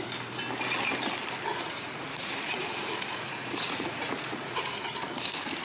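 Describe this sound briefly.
Shovel scraping and scooping gravel and soil, with stones clinking and many short knocks.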